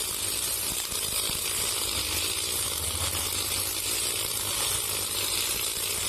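Brush cutter running steadily, its nylon trimmer line whipping through short grass with a continuous hiss.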